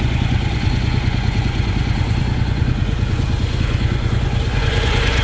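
Honda NC750X's parallel-twin engine running at a steady, even beat, with a brighter hiss building near the end.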